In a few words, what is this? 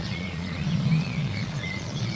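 bird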